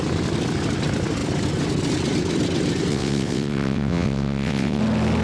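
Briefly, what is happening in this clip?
Propeller airplane engines running with a steady drone.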